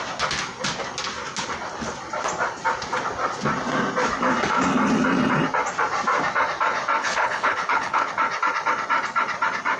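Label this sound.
animal panting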